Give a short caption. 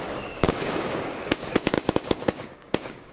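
A 25 mm, 100-shot 'King of Bling' firework battery firing in rapid succession.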